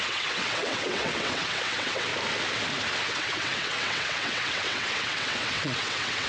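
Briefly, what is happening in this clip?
Steady rushing of water from a waterfall and its rocky stream.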